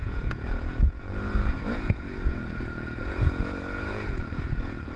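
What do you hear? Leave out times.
Honda CRF450R single-cylinder four-stroke engine revving up and down as the dirt bike is ridden hard over rough trail, with frequent knocks and rattles from the bike hitting bumps.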